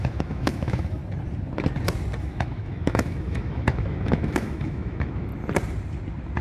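Aerial fireworks shells bursting overhead: an uneven run of sharp bangs and crackles, about three a second, over a steady low rumble.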